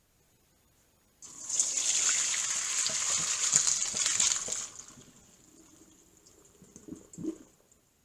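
Cooked egg noodles and their hot water poured from a saucepan into a metal colander in a sink. The water gushes and splashes for about three seconds, then fades as it drains, with a light knock near the end.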